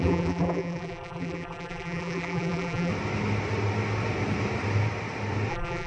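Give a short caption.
A motor boat's engine running steadily under way, a constant drone mixed with the rush of water from the wake along the hull.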